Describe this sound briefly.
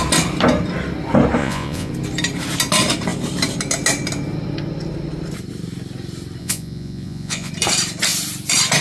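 Metal tools clinking and tapping on a bicycle wheel's hub and spokes: a long run of sharp, irregular metallic clicks.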